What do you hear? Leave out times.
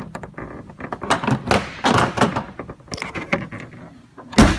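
Hood of a 2014 Ford Mustang GT being closed: a run of light knocks and rattles as it is handled and lowered.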